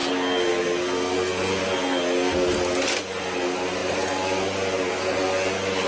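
Hoover WindTunnel upright vacuum cleaner running steadily under suction, with a steady hum and a sharp click about halfway, after which it runs a little quieter.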